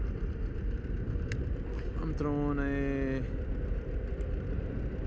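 Steady, loud wind buffeting an action-camera microphone on a small boat out on open water, with a short drawn-out voice sound about halfway through and a few light clicks.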